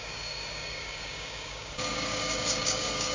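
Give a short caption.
Fire truck's engine and water pump running with a steady drone.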